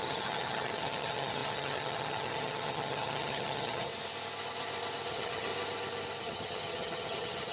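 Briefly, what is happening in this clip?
Bench belt sander running with a steady motor hum.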